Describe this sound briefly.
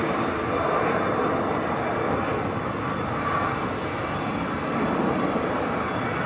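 Four-engine Airbus A340 jet airliner at takeoff power on its takeoff roll: a steady, loud rushing jet noise.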